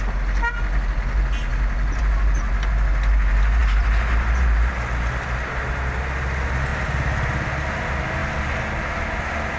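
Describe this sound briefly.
A 4x4 truck's engine running with road noise as it drives through town traffic, heard from inside the cab as a steady low drone.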